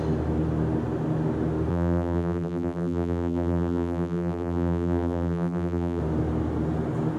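Steady machine hum: a constant low drone with several even tones above it over a rushing noise, unchanging throughout.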